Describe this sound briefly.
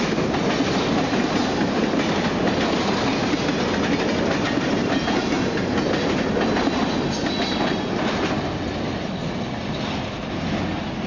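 Freight cars of a passing freight train rolling by close up, steel wheels clacking over the rail joints in a steady rolling din.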